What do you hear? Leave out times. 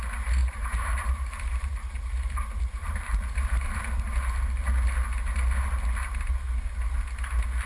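Four-wheel-drive vehicle driving along a rough dirt track, heard as a steady low rumble of engine, tyres and body vibration.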